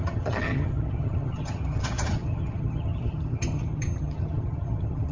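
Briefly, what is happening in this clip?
Metal teaspoon clinking against a jar as garlic paste is scooped out: a scattering of light irregular clicks over a low steady rumble.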